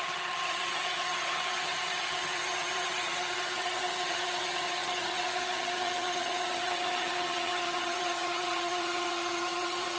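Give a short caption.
Wood router on a home-built CNC router running steadily, its 1/8-inch single-flute end mill milling the outline of a letter in MDF. It gives a steady whine at one pitch over a loud cutting hiss.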